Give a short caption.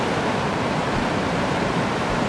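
Fast river water rushing over rapids: a steady, unbroken rush of whitewater.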